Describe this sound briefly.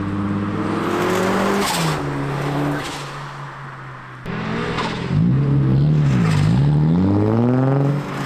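Drift cars, among them a Nissan 350Z and a turbocharged Mazda Miata, revving hard and easing off again and again as they slide.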